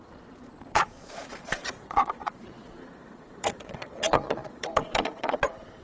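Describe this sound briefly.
Irregular clicks, knocks and rattles of an Edison Bell wind-up gramophone's metal parts being handled, the tone arm and crank moving.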